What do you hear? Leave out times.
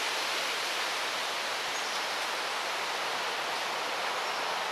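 Steady outdoor background hiss with no distinct events, and a faint thin high tone held above it.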